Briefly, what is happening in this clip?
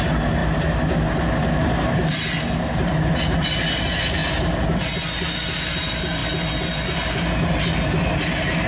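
CSX freight train passing close by: the diesel locomotives run with a steady low hum over the rumble of wheels on the rails. A high-pitched wheel squeal comes and goes.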